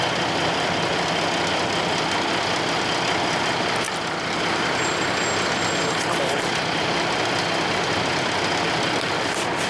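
Fire truck's engine idling steadily, with a few short clicks about three and a half seconds in and again near the end.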